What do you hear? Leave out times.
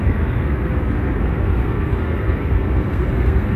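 Outdoor night background: a steady low rumble.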